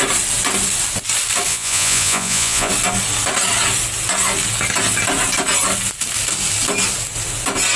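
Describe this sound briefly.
Halved eggplants frying in oil on a hot grill plate: a steady sizzling hiss with frequent small crackles and pops.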